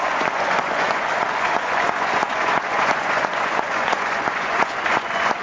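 A large convention crowd applauding: many people clapping at once in a dense, steady patter.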